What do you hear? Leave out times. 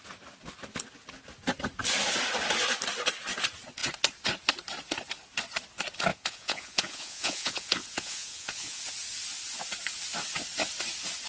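Bare feet trampling wet mud mixed with straw: many squelches and slaps, with straw rustling and a thicker wet churning in two longer stretches.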